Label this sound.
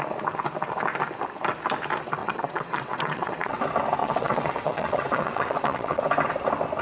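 boiling water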